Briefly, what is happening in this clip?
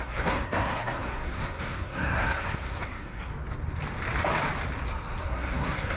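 Wet potting soil tipped out of a fabric grow bag onto a plastic tarp: the bag and tarp rustling as the heavy soil slides and spills out.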